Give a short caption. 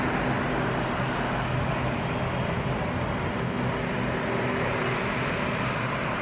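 Boeing 747-400F freighter's four jet engines at takeoff thrust during the takeoff roll.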